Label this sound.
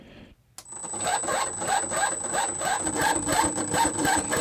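engine starter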